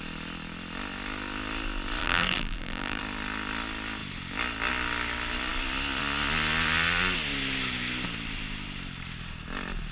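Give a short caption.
Dirt bike engine heard from the rider's helmet, revving up and down as the bike is ridden over rough dirt, with short knocks and rattles from the bumps.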